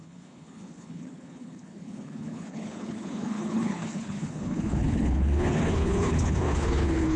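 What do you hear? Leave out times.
A 2019 Suzuki Jimny's 1.5-litre four-cylinder petrol engine drives up close and on past.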